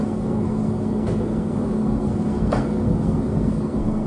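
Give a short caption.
Steady background hum of a meeting room's ventilation.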